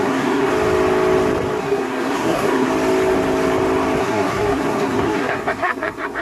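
Towing motorboat's engine running steadily at speed, with water rushing in the wake. Near the end a rapid series of short pulses cuts in over it.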